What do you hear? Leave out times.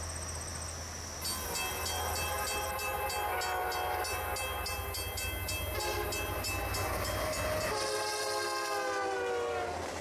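VIA Rail passenger trains passing at speed.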